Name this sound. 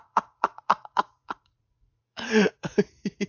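laughter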